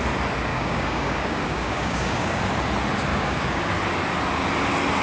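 Road traffic on a busy city street: cars driving past in a steady rumble of engines and tyres.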